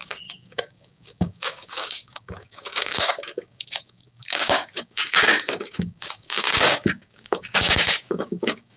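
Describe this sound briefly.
Packing tape and plastic wrapping being torn off a cardboard parcel by hand in short, irregular rips, with crinkling between them.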